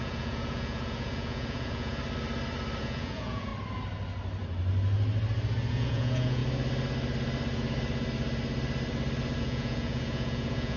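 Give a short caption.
Cummins QSK50 V16 diesel engine driving an SPM triplex frac pump under load.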